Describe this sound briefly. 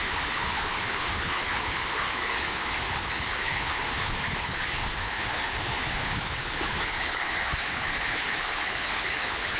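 Hybrid magur catfish crowding and thrashing at the water's surface in a feeding frenzy, a loud steady churning splash of water.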